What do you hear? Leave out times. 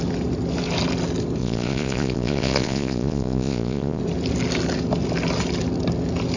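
Gloved hands squishing and kneading raw ground-beef meatloaf mixture with freshly added beaten eggs in a bowl: soft wet squelches and small clicks, over a steady low hum.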